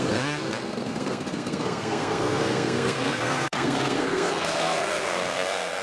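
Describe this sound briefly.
Several motocross bike engines revving hard on the track, their pitch climbing and falling again and again as riders accelerate, shift and back off, with engines overlapping as they pass.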